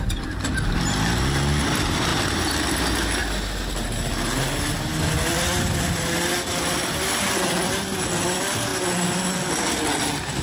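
Roller slide's steel rollers spinning under a rider going down fast: a loud, continuous rattle, with a hum that wavers in pitch as the speed changes.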